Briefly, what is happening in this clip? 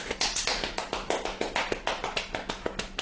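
Improvised drum roll: fast, even tapping.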